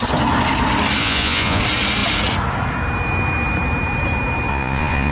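A few light clicks as a motorcycle ignition key is turned on, over a steady low background rumble.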